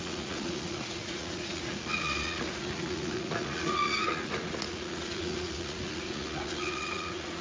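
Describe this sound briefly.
Wood-chip live-wall bin's drive running: an electric motor turning a roller chain over a large sprocket.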